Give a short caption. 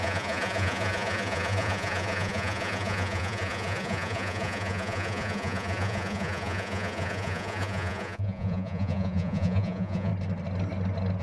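1949 GMC pickup's original 228 cubic-inch inline six idling steadily with the hood open.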